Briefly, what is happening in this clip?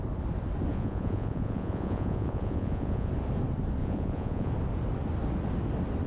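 Steady low rumble of wind buffeting the microphone, even and unbroken, with no distinct events.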